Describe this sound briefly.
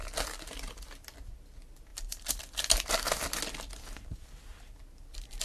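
Foil wrappers of 2017 Donruss Optic baseball card packs being torn open and crinkled by hand, one pack after another.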